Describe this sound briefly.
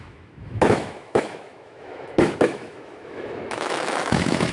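Consumer aerial fireworks going off: about a dozen sharp bangs at uneven spacing as shells launch and burst.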